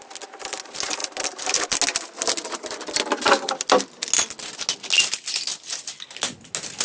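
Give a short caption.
Plastic wrapping crinkling and tearing as a Poké Ball tin is unwrapped, in dense, irregular crackles and clicks.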